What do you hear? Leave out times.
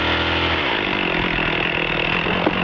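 Stihl 460 Magnum two-stroke chainsaw running hard while cutting through a tree trunk, its engine pitch rising and falling several times as the throttle is worked.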